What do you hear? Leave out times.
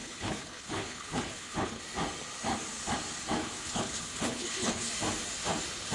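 Saddle tank steam locomotive No. 15 'Earl David' working in under steam.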